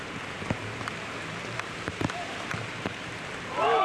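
Heavy rain falling on a hard outdoor court: a steady hiss with scattered sharp taps. Near the end, loud shouting voices break out.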